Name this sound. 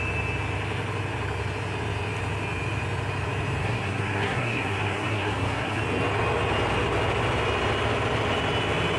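machine hum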